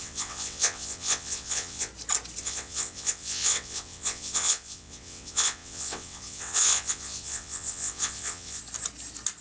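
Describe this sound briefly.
3/8-inch ratchet clicking in quick, irregular runs as it turns a spark plug socket and extension to unscrew a spark plug.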